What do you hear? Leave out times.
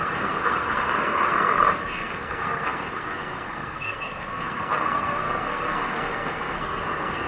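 Fairly quiet city traffic noise heard from a riding scooter.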